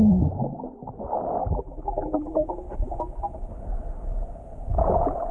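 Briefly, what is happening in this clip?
Muffled underwater sound of a fast tidal current.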